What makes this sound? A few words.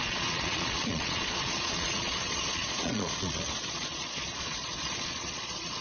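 steam locomotive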